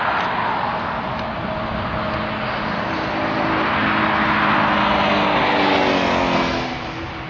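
A car passing by: a rush of tyre and engine noise that builds, peaks about five and a half seconds in, then falls away quickly, its pitch dropping as it goes past.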